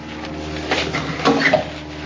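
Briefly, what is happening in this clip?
Cardboard packing being pulled out and handled, with a few knocks and rustles.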